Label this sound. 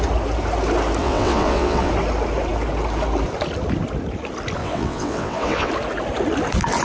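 sea waves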